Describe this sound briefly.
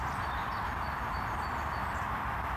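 Steady outdoor background noise: an even rushing hiss with a low rumble of wind on the microphone, and faint, scattered high bird chirps.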